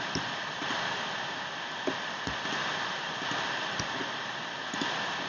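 Scattered sharp clicks from a computer keyboard and mouse, a few a second and irregular, over a steady hiss.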